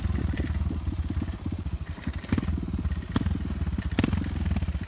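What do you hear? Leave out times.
Motorcycle engine running steadily, heard from on board while riding a rough dirt track, with scattered knocks and rattles.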